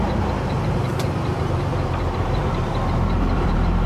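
Semi truck's diesel engine running, heard from inside the cab during a left turn, growing louder in the last second or so as the truck pulls through. A faint, fast ticking sits over it, with a single click about a second in.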